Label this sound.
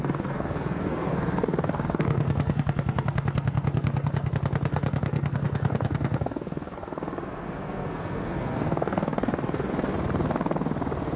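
helicopter cannon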